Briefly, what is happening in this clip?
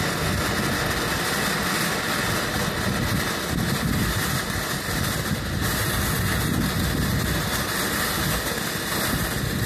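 Ground firework fountain burning: a steady rushing hiss of sparks.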